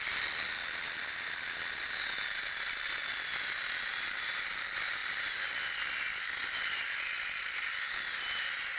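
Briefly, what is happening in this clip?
Electric angle grinder fitted with a chainsaw bar and chain, cutting through a log.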